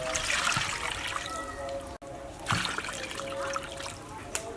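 Water poured from a plastic dipper into a stainless steel bowl of raw pork pieces, splashing and trickling over the meat. The pouring comes in two runs, broken by a brief cut about two seconds in.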